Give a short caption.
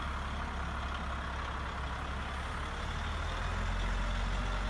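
Radio-controlled model construction trucks running: a steady low rumble, with a faint motor whine that slowly rises and falls in pitch.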